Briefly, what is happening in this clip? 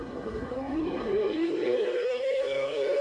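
A siren wailing with several tones sounding together.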